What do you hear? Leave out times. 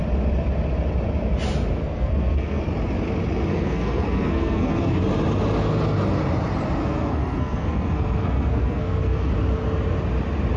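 Articulated city bus's diesel engine idling with a steady low rumble, over street traffic.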